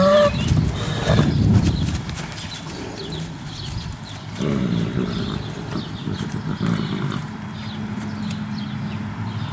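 A horse gives a short, high whinny with a wavering pitch at the start, followed by shorter calls and the scattered steps and shuffles of hooves.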